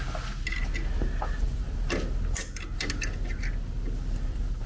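Irregular light clicks and ticks of hand tools against the end of a steering rack as the factory plastic bushing is worked out, with one sharper click about halfway through, over a steady low hum.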